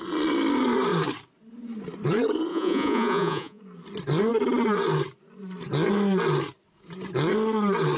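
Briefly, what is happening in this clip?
Tiger roaring over and over.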